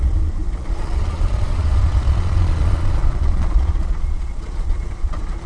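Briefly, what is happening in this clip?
1978 Ford F350 rollback truck's engine heard from inside the cab while driving: a steady low drone.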